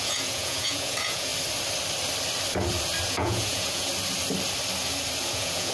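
Chicken and spice masala sizzling steadily in a metal pot while onion paste is stirred in with a spoon, with light scrapes and two louder spoon knocks against the pot about halfway through.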